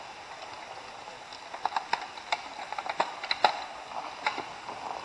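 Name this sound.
mountain bike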